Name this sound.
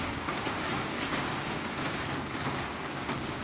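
rain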